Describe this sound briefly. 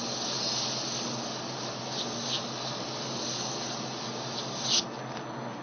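Strip of 3M abrasive cloth, about 220 grit, pulled against the rim of a 1977 Suzuki RM125 crankshaft flywheel spinning in a lathe: a steady sanding hiss over the hum of the lathe, smoothing down rust pitting.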